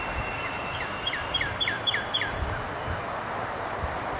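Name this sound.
bird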